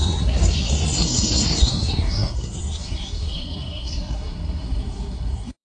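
Several birds chirping and whistling in quick short calls over a steady low background hum of outdoor noise. The background drops a little about two and a half seconds in, and the sound cuts off abruptly near the end.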